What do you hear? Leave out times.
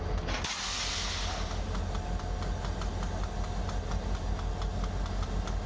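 Diesel locomotive engine (Nickel Plate 901) idling with a steady, even throb.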